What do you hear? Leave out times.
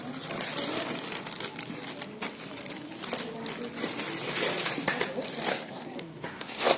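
Plastic courier mailer bag crinkling and rustling as it is handled and shaken.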